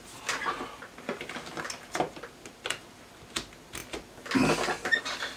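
Scattered small clicks and knocks of tools and parts being handled on a workbench, with a short rustle of handling about three-quarters of the way through.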